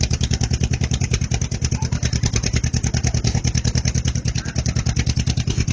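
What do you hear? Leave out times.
Motor boat's engine running steadily under way, a rapid, even thudding.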